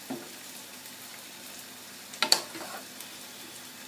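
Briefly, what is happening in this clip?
Metal spoon clinking and scraping against an aluminium saucepan at irregular moments as boiled chicken gizzards are scooped out and tipped into a frying pan of tomato sauce, which sizzles steadily underneath.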